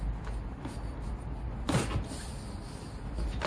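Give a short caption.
Motorcycle rear tyre being trodden on to break its beads loose from a spoked rim.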